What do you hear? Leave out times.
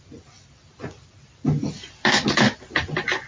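Scattered clicks and knocks with short bursts of rustling.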